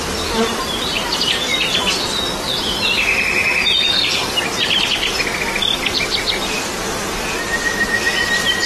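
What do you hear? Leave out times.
Honey bees buzzing steadily around an open hive while a frame covered in bees is held up over it. Short high chirps sound now and then above the buzz.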